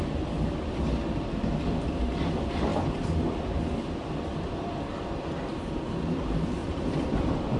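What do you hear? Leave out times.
Berlin U-Bahn F79 subway car running along the track between stations: a steady rumble with faint steady whining tones.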